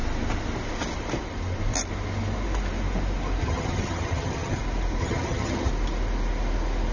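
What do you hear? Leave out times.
Steady low rumble of a car's engine and cabin, heard from inside the car.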